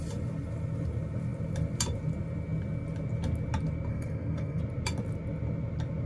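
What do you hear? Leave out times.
Gas stove burner flame running with a steady low rumble while a spatula stirs pasta in a pot, its scrapes and taps on the pot giving scattered sharp clicks.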